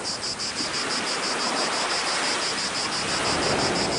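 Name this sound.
cicada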